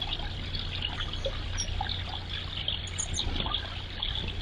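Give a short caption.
Water trickling steadily into a small garden pond, over a low steady hum. Faint, brief high bird chirps come through now and then.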